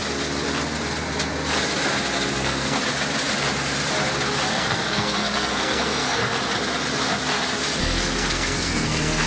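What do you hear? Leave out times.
Kioti DK501C tractor's diesel engine running with a PTO-driven Zanon TCK hammer shredder spinning behind it, chopping orchard prunings: a loud, steady mechanical noise.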